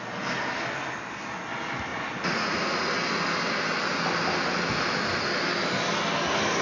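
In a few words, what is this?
gas torch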